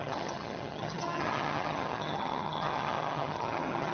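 Rubber handball smacking off the wall and the hardwood floor during a one-wall handball rally, with sharp slaps, sneakers squeaking briefly on the floor about halfway through, and voices murmuring in the hall.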